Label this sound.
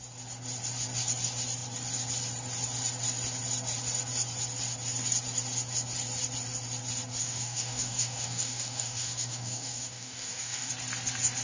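frying food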